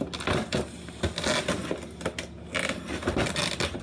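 Cardboard toy blaster box being handled and pried at: irregular scraping and crinkling with several sharp knocks, the loudest about three and a half seconds in.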